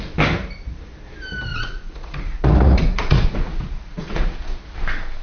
WLD atelier in NDSM yard hall
short visiting my atelier in the monumental NDSM yard building; because it is a hot sunday there are not much artists, the scaters in the indoor scating hall has taken over the sounds in the mainhall; entering my atelier and hearing the playback of a part of a soundscape "the animal shop" mixed with ateliersounds
Amsterdam, The Netherlands, 18 July 2010